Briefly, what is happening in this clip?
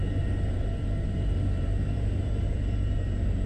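Cabin noise inside the cockpit of a US Navy MH-53E Sea Dragon helicopter in flight: its three turboshaft engines and main rotor make a steady, loud deep rumble, with several steady high-pitched whines on top. The helicopter is making a low approach over a ship's flight deck, and the noise holds even throughout.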